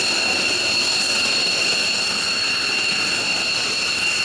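F-15J fighter jet engines running at ground idle: a steady high whine over a constant rush of jet noise.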